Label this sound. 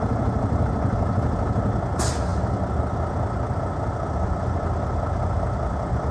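truck engine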